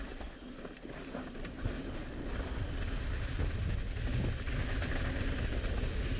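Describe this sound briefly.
Mountain bike descending a rough dirt trail: tyres rolling over dirt and rocks, with frequent clattering knocks from the bike and a steady wind rumble on the microphone.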